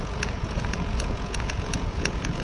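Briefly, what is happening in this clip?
Wind buffeting the microphone during a moving ride, a steady low rumble with many small clicks and rattles.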